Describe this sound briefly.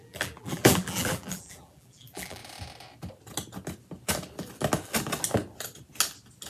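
Cardboard shipping box being opened and its packaging handled: irregular rustling, crinkling and sharp clicks and snaps of cardboard and packing material.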